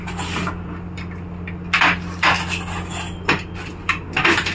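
Metal flood light housing and its bracket being handled and turned on a wooden workbench: a series of clunks and short scrapes against the wood, the loudest about two seconds in, over a steady low hum.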